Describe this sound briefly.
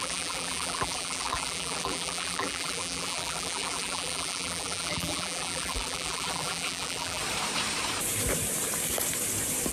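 Machete blade chopping into a wooden log, a series of sharp separate strikes.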